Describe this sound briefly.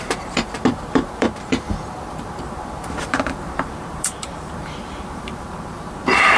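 Sharp clicks and light knocks.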